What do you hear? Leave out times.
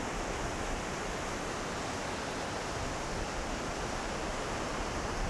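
Surf washing onto a beach in a steady roar of noise, with wind gusting over the microphone in uneven low rumbles.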